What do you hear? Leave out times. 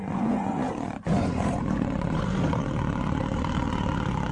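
A tiger and a lion fighting: loud, continuous growls and roars that barely let up.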